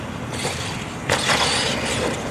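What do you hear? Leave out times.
R/C monster truck running on concrete.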